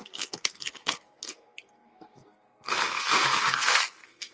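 Foil wrapper of a baseball card pack crinkling and tearing as it is ripped open: a run of short crackles, then a longer rustle a little over two and a half seconds in.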